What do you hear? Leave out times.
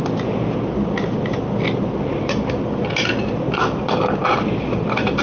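Hands handling a JJC hard filter case and its variable ND filter.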